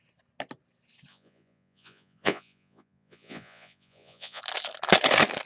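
A few light clicks of cards being handled, then, from about four and a half seconds in, a foil trading-card pack wrapper crinkling and tearing loudly as it is opened.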